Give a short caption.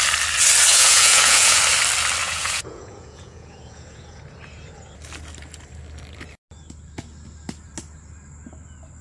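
Hot oil ladled onto marinated mutton in clay pots, sizzling in about five loud bursts that each start sharply and fade away.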